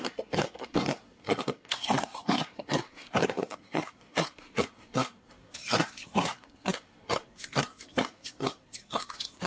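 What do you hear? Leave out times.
Hard clear ice being bitten and crunched between the teeth: a rapid run of sharp cracks and crunches, coming in spells with short pauses.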